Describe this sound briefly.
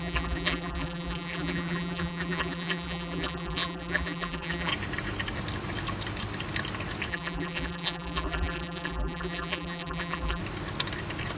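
Badgers chewing and crunching food.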